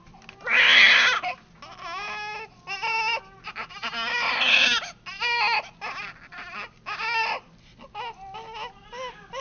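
Newborn baby crying in a series of wavering wails, the loudest about half a second in and another around four and a half seconds in, with shorter whimpering cries between.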